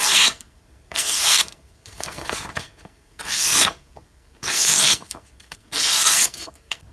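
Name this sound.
knife cutting paper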